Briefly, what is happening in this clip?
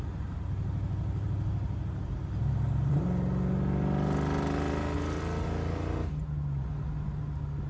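Fox-body Mustang GT's 5.0 V8 through an aftermarket H-pipe and Magnaflow cat-back exhaust, heard from inside the cabin. It idles.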